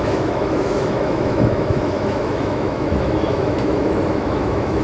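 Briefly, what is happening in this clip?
Inside a moving MTR M-Train car: the steady running noise of wheels on rail and the train's traction and car equipment, a continuous rumble and hum with a few faint, brief high squeaks.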